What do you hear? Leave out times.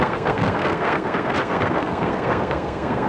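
Massey Ferguson tractor's diesel engine running steadily under way as the tractor drives along a road, heard from the driver's seat.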